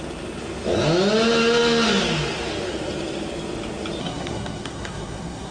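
Chainsaw engine revving: about half a second in its pitch rises quickly, holds high for about a second, then falls away back to a low, quiet running level.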